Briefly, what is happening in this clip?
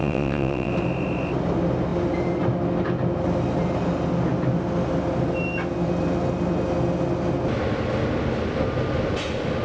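Engine of a construction-site rail vehicle running steadily as it travels.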